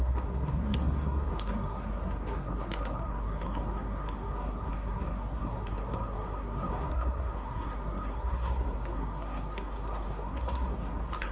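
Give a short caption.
A person biting and chewing a crunchy pie, close to the microphone: sharp crisp crunches of the pastry crust scattered over steady soft chewing of the sweet orange-and-custard filling.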